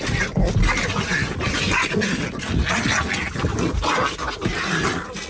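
Small dogs scuffling and growling as they fight, with irregular bumps and rustling on the bedding.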